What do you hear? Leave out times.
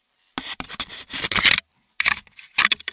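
Climbing gear being handled: carabiners and hardware jangling.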